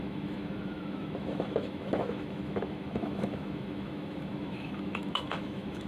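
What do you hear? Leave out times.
Chunk of dried clay being broken and crumbled in the fingers, giving scattered sharp cracks and small crumbling ticks.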